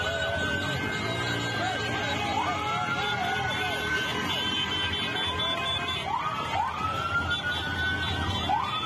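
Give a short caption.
Several sirens whooping over one another, each call a quick rise in pitch, above the low rumble of motorcycle and car engines in a slow motorcade.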